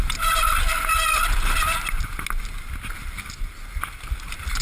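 Downhill mountain bike running fast over a dirt trail: a deep wind rumble on the bike-mounted microphone with knocks and rattles from the bike over bumps, and a high pitched buzz from the bike during the first two seconds.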